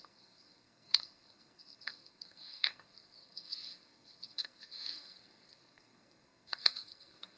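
Hands handling a homemade shotgun-shell sizing tool and a brass-headed shotgun shell: sharp metal clicks a little over half a second in and near the end, with lighter clicks and scraping between.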